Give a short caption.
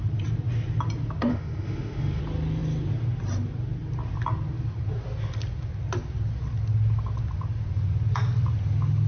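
Metal ladle and utensil clinking and knocking against a cooking pot and a ceramic bowl while cooked moringa pods are scooped out of the broth.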